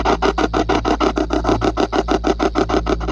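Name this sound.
spirit box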